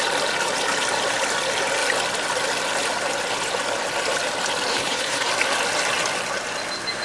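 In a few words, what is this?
liquid pouring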